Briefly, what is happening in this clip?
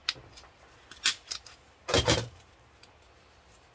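Hand tools working small metal and plastic parts salvaged from a microwave: scattered snips, clicks and clinks of cutting pliers and loose parts.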